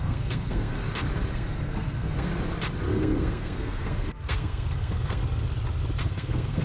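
Motorcycle engine running while riding along, with steady wind rush over the mic and scattered sharp clicks. The sound dips briefly and cuts about four and a half seconds in.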